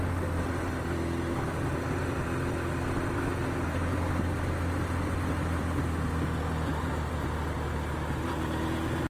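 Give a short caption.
1982 Suzuki GS1100E's air-cooled inline-four engine running steadily as the motorcycle is ridden.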